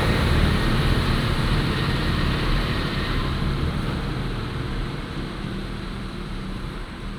南寮村, Lüdao Township - Morning streets
Morning streets, In front of the convenience store